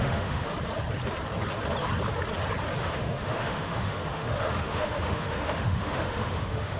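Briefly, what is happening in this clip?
Steady rushing noise of wind on the microphone over harbour water, with a low rumble underneath and no distinct events.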